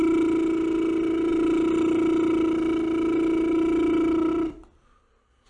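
A man's voice holding one steady note with closed lips as a vocal warm-up exercise, stopping about three-quarters of the way through, followed by a short breath near the end.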